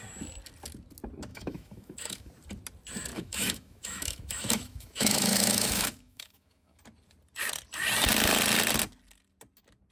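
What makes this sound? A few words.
power tool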